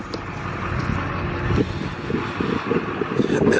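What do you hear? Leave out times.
Footsteps swishing through roadside grass and crop stubble.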